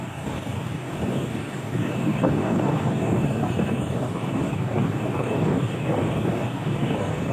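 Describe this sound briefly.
Wind rushing over the microphone with road and engine noise from a moving motorbike, rising and falling in strength.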